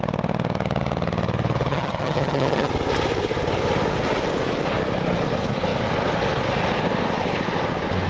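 Ka-50 Black Shark helicopter with its coaxial rotors and twin turboshaft engines running loud and steady, with a rapid rotor chop over the turbine noise.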